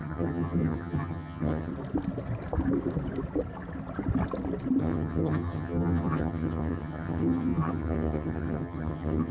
Lithuania, Utena, churning waters under the ice
just placed mic on the frozen river